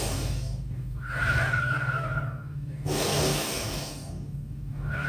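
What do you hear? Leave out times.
A woman breathing slowly and deeply while holding a stretch, about three full breaths in and out, some carrying a faint whistle.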